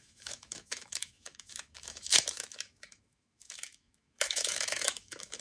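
Foil basketball trading-card packs crinkling in the hands in short rustles, then a foil pack torn open with loud tearing and crinkling from about four seconds in.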